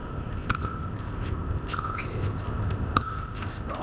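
Pickleball rally: three sharp paddle-on-ball pops about a second and a quarter apart, with fainter clicks and shoe scuffs on the court between them.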